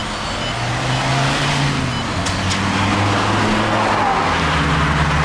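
Road traffic: a vehicle engine's low, steady hum, with a car passing about three and a half to four and a half seconds in. Faint short high beeps repeat about twice a second through the first half.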